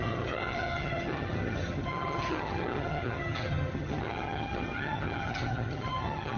Der Leerstand spricht, Bad Orb - Complaints
While preparing his shop (putting out commodities) he states that the voice of the radio disturbs him. Binaural recording.
Bad Orb, Germany, 14 November 2016